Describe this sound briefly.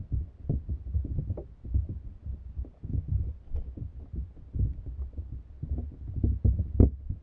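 Underwater sound picked up through a GoPro's waterproof housing inside a submerged fish trap: a dense, irregular run of muffled low thuds and knocks.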